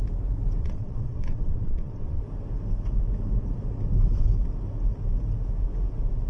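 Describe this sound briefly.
Car driving, heard from inside the cabin.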